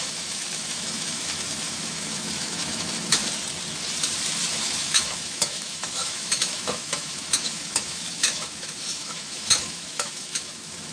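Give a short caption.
Shrimp and minced garlic sizzling in hot oil in a wok, with a steady hiss.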